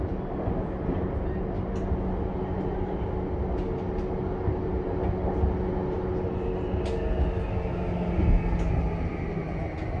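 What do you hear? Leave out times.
Running sound of a JR East E235 series 0 motor car heard inside the cabin: a steady hum from the traction motors and the Mitsubishi full-SiC VVVF inverter over the rumble of the wheels, with sharp clicks here and there.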